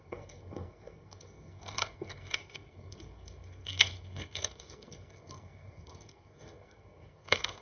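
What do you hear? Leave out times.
Kitchen knife cutting green chillies into coarse pieces over a stainless steel grinder jar.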